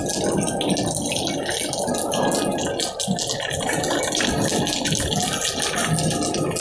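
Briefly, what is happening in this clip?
Steady rain falling, with many small drips and splashes pattering on wet concrete.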